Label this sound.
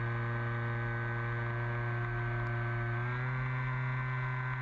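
model airplane motor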